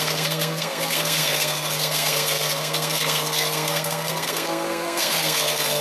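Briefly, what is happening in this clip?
A sharp click.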